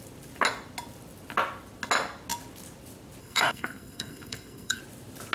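Chopsticks clinking against the bowls while stirring seasoned ground pork and chopped shrimp. About five sharp clinks come at uneven intervals.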